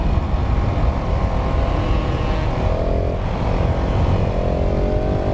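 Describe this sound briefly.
KTM 690 SMC R's LC4 690 cc single-cylinder engine under way, pulling hard with the revs climbing and dropping back several times as the rider shifts and rolls the throttle on and off.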